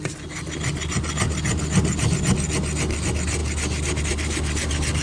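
A farrier's rasp scraping the horse's hoof wall in quick, even, repeated strokes, starting about half a second in. The corner of the rasp is scratching grooves into the wall so the glue will anchor.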